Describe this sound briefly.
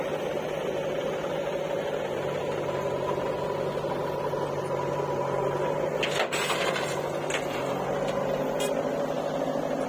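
Diesel engine of a JCB 4DX backhoe loader running steadily while it works.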